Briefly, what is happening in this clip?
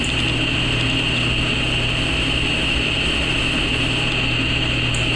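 Steady background noise of a small room: a constant hiss over a low hum.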